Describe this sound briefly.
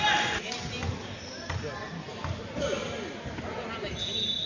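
Basketball dribbled on a hardwood gym court, its bounces echoing in a large hall, with shouts and chatter from players and spectators over it.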